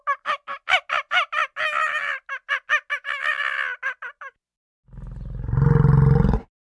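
Langurs calling in a fast run of short, pitched cries, about four or five a second, which stops about four seconds in. About four and a half seconds in comes a deep bellow from a large bovine, growing louder for about a second and a half before it cuts off.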